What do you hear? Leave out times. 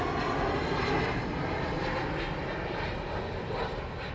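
Boeing 767-300ER jet airliner climbing out after takeoff, its twin turbofan engines at climb power giving a continuous crackling roar.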